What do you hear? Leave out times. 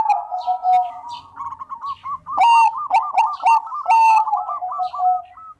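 Bangkok-type zebra dove (perkutut) singing vigorously.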